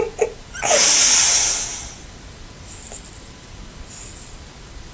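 A short giggle, then a long breathy exhale lasting about a second. Later come two faint snips of scissors cutting through a lock of hair.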